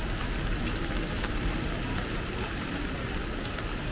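Steady rain in a city street, with a low rumble underneath and a few faint ticks of drops.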